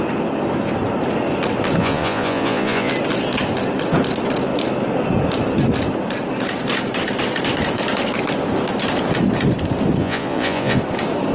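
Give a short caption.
Airsoft guns firing.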